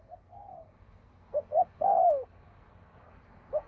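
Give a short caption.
Spotted dove cooing.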